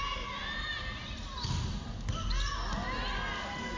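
Echoing gym sounds of a volleyball rally: players calling out and shoes squeaking on the court, with a couple of dull thuds of the ball around the middle.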